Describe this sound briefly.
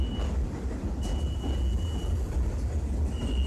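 A New York City Subway train running past on the elevated track, a heavy steady rumble with high-pitched wheel squeal that comes and goes several times.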